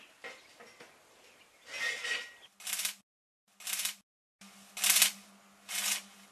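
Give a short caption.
Electric arc welding on a steel car frame.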